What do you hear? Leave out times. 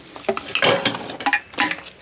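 Metal tools and engine parts, among them a steel connecting rod, clinking and knocking as they are handled and set down. The knocks come unevenly.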